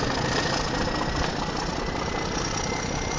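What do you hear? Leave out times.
Class 31 diesel locomotive D5627 (31203) working a loaded coaching-stock train, its English Electric 12SVT engine running under a steady rumble.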